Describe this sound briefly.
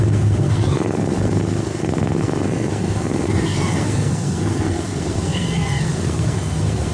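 A sleeping kitten purring steadily as it is stroked, a continuous low pulsing rumble.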